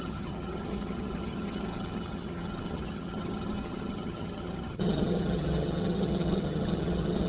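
Kawasaki Ultra 310 jet ski's supercharged four-cylinder engine idling while being flushed with fresh water through its flush port, with water splashing out of the stern. The sound steps up suddenly about four and a half seconds in and then holds steady.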